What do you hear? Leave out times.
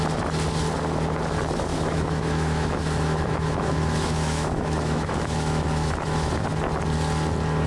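Outboard motor of a panga, an inflatable dinghy, running at a steady pitch, heard from aboard.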